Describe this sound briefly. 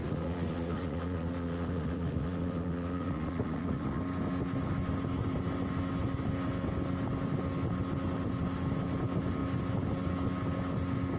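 Outboard motor of a small open boat running steadily under way.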